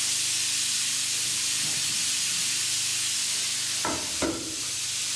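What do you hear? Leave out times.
Steady hiss of a camping gas stove burning under a glass pot.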